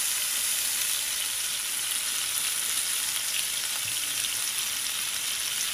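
Salmon fillet sizzling steadily in a hot frying pan, the lemon juice around it bubbling and hissing.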